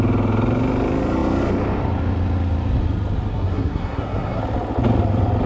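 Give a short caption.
Suzuki DR-Z400S single-cylinder four-stroke engine under way, its revs rising and falling as it accelerates up through two gears, eases off for a turn and shifts back down.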